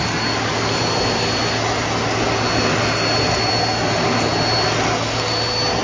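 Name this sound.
vacuum cleaner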